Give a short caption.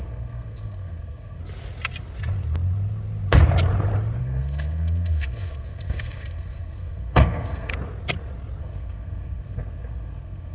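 Distant aerial firework shells bursting.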